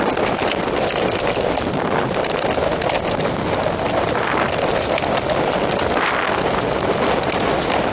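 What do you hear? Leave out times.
Mountain bike ridden fast over a dirt singletrack, heard from a camera mounted on the bike or rider: constant rattling of the frame and chain with many sharp clicks and knocks from rocks and roots, over tyre noise on dirt and wind on the microphone.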